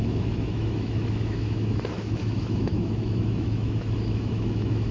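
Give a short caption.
Steady low rumble, even throughout.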